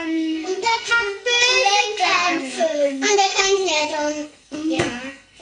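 Young children talking in high voices, with a short pause about four and a half seconds in.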